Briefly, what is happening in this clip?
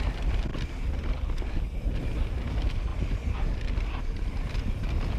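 Wind buffeting a chest-mounted camera's microphone as a mountain bike descends a dirt singletrack at speed, mixed with the rumble of knobby tyres on the trail and a few light knocks from the bike over bumps.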